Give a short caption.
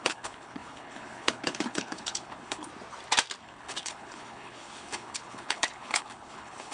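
Scattered clicks and knocks of hard plastic as the grey plastic housing of a Respironics M Series sleep apnea machine is handled and its halves are pulled apart, with a few louder snaps among them.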